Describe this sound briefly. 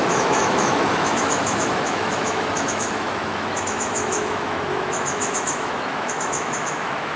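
Male scarlet-backed flowerpecker calling.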